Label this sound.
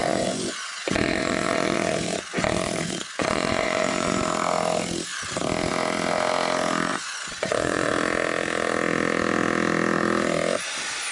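jackhammer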